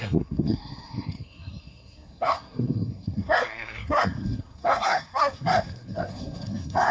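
Lambs bleating: a wavering call at the start and a quavering one about half a second in, then a string of short, high bleats.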